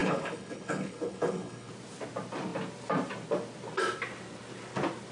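Scattered light clicks and knocks of guitar cables and jack plugs being handled as a guitar rig is rewired to run through a reverb unit, the sharpest one about three and a half seconds in.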